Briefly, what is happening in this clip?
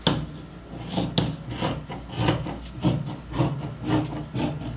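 Scissors cutting through cotton fabric on a table.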